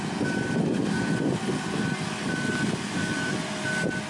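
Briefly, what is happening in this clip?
Mobile boat travel lift driving with a sailboat in its slings.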